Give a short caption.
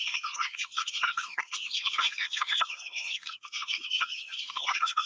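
A flock of about fifty young native chickens peeping and cheeping continuously in a dense, overlapping high chorus.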